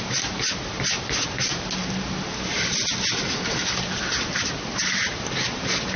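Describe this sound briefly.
Plastic spatula scraping back and forth over the fuzzy flesh side of chrome-tanned leather, spreading and working Tokonole into the fibres.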